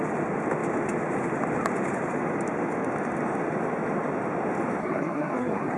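Steady cabin noise of an Airbus A320 rolling on the ground after landing: engine and wheel noise as the airliner turns off the runway onto the taxiway.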